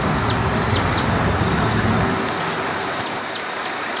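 Steady road traffic noise, its low rumble easing about two seconds in, with birds chirping over it: short high falling chirps, several in a row, and a thin high whistle about three seconds in.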